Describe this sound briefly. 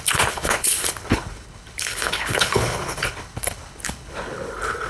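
Close-up mouth sounds of a person slurping and chewing spicy instant noodles: many quick wet clicks and smacks.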